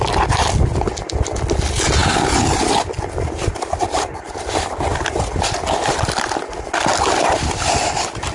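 Handling and opening a cardboard parcel: tape pulled off, box flaps scraping and knocking, and plastic air-cushion packaging crinkling as a book is lifted out. A drawn-out rip about two seconds in ends in a sharp snap, the loudest moment.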